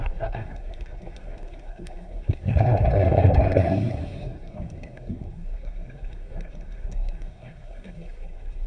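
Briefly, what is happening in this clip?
Scuba divers' regulator breathing heard underwater.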